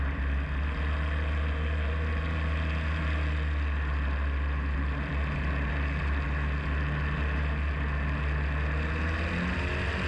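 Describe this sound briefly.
Racing hydroplane's engine running hard at speed, with water spray rushing past the hull.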